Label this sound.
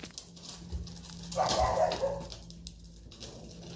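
dog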